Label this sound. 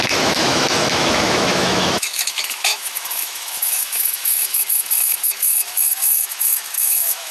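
hand file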